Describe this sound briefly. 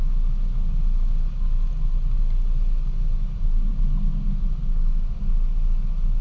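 Jeep Wrangler YJ driving slowly along a muddy off-road trail: a steady low rumble of engine and drivetrain, heard from the hood.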